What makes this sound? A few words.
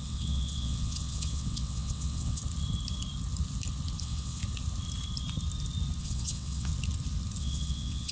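campfire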